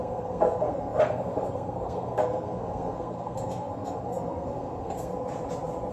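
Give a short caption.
Steady mechanical hum of a window air conditioner unit.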